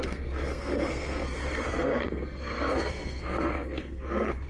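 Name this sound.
chewing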